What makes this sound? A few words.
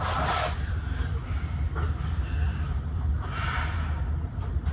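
breathing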